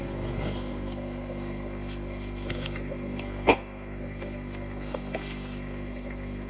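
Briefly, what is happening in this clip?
Nebulizer air compressor running with a steady electric hum.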